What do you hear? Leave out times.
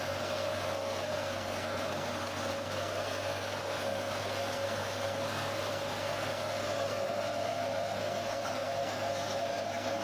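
Belt-driven wheat thresher running steadily, a loud, even mechanical drone with a constant hum, loud enough to drown out a voice, while threshed grain pours from its outlet chute.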